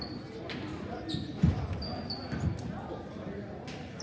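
A basketball bouncing on a hardwood gym floor: a few separate thuds, the loudest about one and a half seconds in, with short high squeaks from sneakers on the court and voices around the hall.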